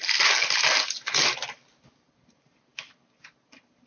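A hockey card pack's wrapper being torn open and crinkled for about a second and a half, followed by a few faint ticks as the cards are handled.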